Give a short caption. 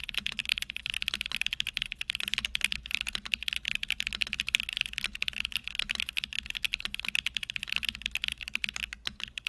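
Typing test on a Newone Twilight TKL gasket-mount mechanical keyboard with PBT keycaps: continuous key clacks. It starts on factory-lubed TTC Tiger switches in a PC plate.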